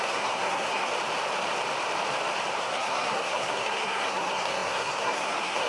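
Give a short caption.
Metolius River water rushing steadily over rocks in a short whitewater rapid, an even, unbroken rush of moving water.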